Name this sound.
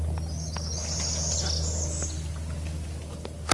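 bird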